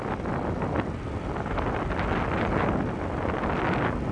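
Wind rushing over the microphone of a motorcyclist's camera while riding: a steady rush with a few brief gusts, over the sound of the moving motorcycle.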